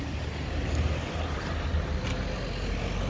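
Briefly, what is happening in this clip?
Road traffic: car engines running and cars going by close at hand, a steady low rumble.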